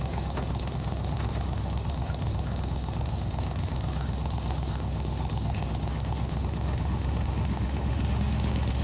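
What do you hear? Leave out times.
Car engine idling, a steady low sound.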